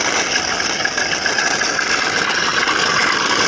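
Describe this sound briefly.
A Sense Hobby ESS-One engine sound unit playing a simulated V8 idle through its small speaker in the RC jeep.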